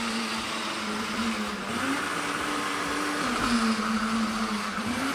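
Motorised 00-gauge model railway turntable running: its small electric motor and gearing whirr steadily as the deck carries the locomotive round, the hum rising and falling a little in pitch.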